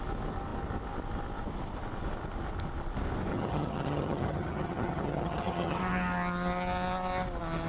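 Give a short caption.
Motorcycle riding in traffic: a steady low rumble of engine and wind.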